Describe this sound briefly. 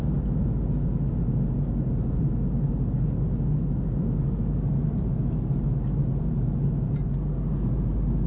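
Steady low rumble of an Airbus A330-300 cabin in cruise, the engine and airflow noise as heard from an economy seat, with a few faint small clicks over it.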